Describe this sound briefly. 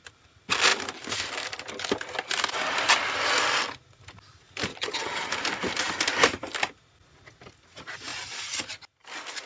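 Cardboard packaging being handled: a box and its white card inserts sliding and rustling in several long swishes, with scattered sharp taps and clicks in between.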